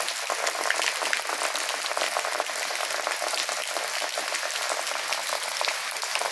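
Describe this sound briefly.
Heavy rain falling steadily: an even hiss full of dense, fine pattering of drops.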